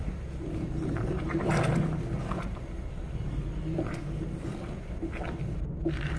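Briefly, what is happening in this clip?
Coconut milk boiling in a wide pan, a steady low bubbling, with now and then the scrape and knock of a wooden spatula stirring it against the pan.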